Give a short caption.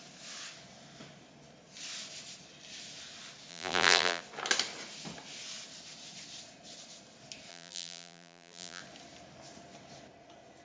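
Rye flour being sprinkled and rubbed by hand over a work surface: a run of soft dry swishes and rubs.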